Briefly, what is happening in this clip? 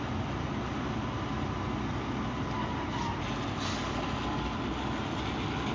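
Concrete pump truck running steadily while pumping concrete out through its boom and end hose, a continuous heavy machine noise with a faint steady high whine.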